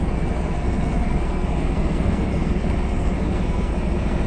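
A truck's diesel engine idling steadily during a warm-up, heard from inside the cab.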